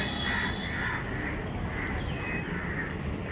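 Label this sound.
crow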